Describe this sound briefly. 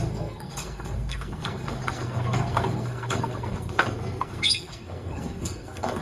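Lovebirds moving about a cage and nest box, making scratchy clicks and taps, with a few short sharp chirps late on.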